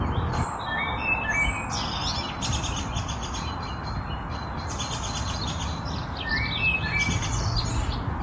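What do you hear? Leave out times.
A chorus of small songbirds chirping and twittering in many short, overlapping calls.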